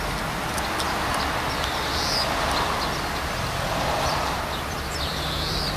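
Honda Accord 2.2 i-CTDi's four-cylinder turbodiesel idling steadily.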